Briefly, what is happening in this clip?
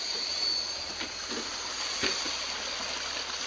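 Creek water running over rock ledges.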